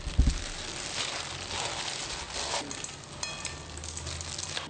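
A hand in a crinkling plastic glove tosses a wet glass noodle salad in a glass bowl, with leaves and noodles rustling and squishing. The sound stops abruptly near the end.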